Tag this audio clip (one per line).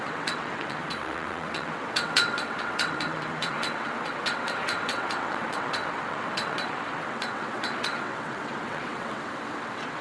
ambience
flagpole